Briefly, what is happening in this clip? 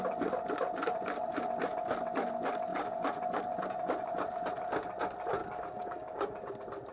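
Homemade jaw crusher running and crushing a lump of coal.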